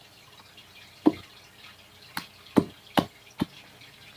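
Squeeze bottle of glitter glue being squeezed into a bowl: about six short, wet pops, unevenly spaced, as glue and air spurt from the nozzle.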